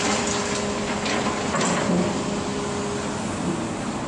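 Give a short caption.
Excavator grapple breaking up a concrete block wall.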